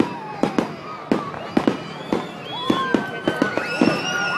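Aerial fireworks shells bursting overhead: an irregular string of sharp bangs, about a dozen, some coming in quick pairs.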